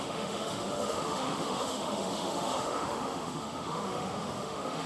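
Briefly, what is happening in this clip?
Propane roofing torch burning steadily, heating a torch-applied roofing membrane.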